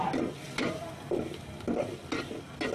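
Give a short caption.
A flat metal spatula scraping and knocking against an aluminium pot while stirring sliced onions sautéing in hot oil.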